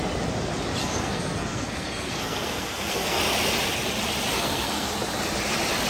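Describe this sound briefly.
Sea waves breaking and washing up the beach.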